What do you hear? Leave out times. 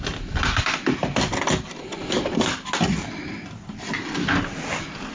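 Irregular clicks and knocks from the plastic case of a Craftsman wrench-and-socket set being handled and opened.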